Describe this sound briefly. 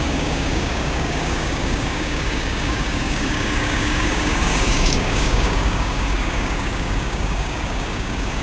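Road traffic passing on a highway.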